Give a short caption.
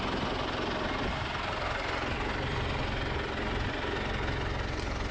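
Diesel engine of a John Deere 3200 telehandler idling steadily close by.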